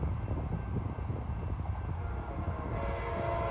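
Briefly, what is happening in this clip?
An approaching passenger train's diesel locomotive rumbling steadily.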